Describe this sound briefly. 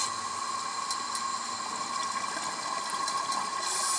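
Scuba diver breathing through a regulator underwater.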